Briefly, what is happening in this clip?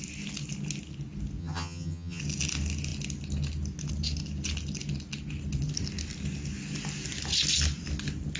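Pet chipmunk tearing and nibbling at a tangerine and its peel: faint crinkly tearing and small wet clicks.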